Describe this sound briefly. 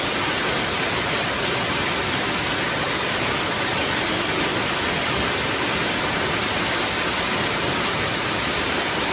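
Waterfall pouring into a pool.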